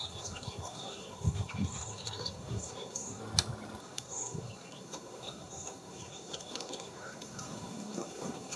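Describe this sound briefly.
Small songbirds at a feeder giving faint, short, high chirps and calls, scattered throughout. A few sharp taps stand out.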